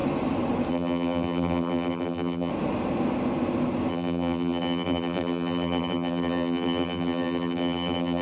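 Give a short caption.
LNER Azuma (Hitachi Class 800-series) multiple unit running slowly past a platform with a steady drone and hum.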